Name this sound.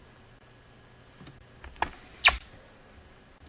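pen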